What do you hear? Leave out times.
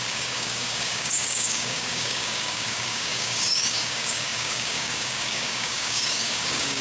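Hummingbirds giving short, high, squeaky chip and chitter calls a handful of times over a steady background hiss.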